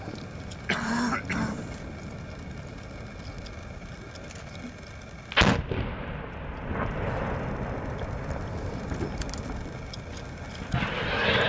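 Explosive detonation in a minefield being breached with a MICLIC mine-clearing line charge: one sharp blast about five and a half seconds in, followed by a low rumble. A loud rushing noise builds near the end.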